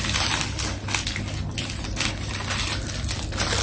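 Snack wrapper crinkled in the hands: a scatter of faint, irregular crackles.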